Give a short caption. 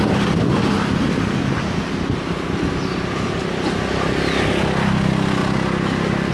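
A motor vehicle's engine running as it passes on a nearby road.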